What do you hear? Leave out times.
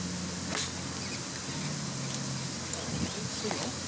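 Birds chirping and twittering over open outdoor ambience.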